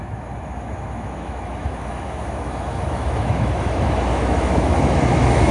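A train approaching along the line, its rumble and rail noise growing steadily louder.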